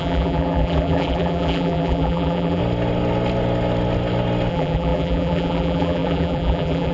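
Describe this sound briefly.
A 2009 Honda CHF50 Metropolitan scooter's 49 cc four-stroke single-cylinder engine under way.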